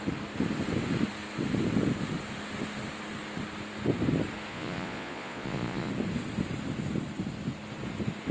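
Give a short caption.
Wind buffeting the microphone in irregular low gusts over a steady hiss.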